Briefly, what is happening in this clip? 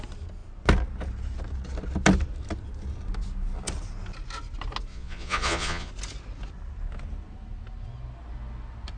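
Scattered clicks, knocks and rattles of plastic dashboard trim and loose wiring being handled, over a steady low rumble.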